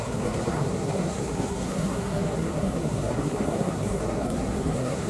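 DJI Mini 4 Pro quadcopter hovering overhead, its propellers giving a steady hum.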